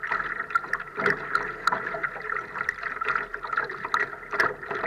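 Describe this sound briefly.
Water lapping and splashing against the hull of a Laser sailing dinghy under way: a steady wash with many small, irregular splashes.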